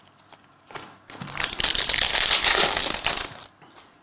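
Foil trading-card pack wrapper crinkling as it is torn open, a crackly rustle lasting about two seconds that starts just over a second in.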